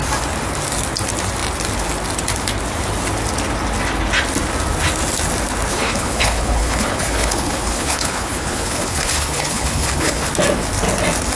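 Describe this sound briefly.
Whole hearts sizzling on the grate of a charcoal kettle grill over open flames: a steady hiss with scattered sharp crackles and pops from the burning coals.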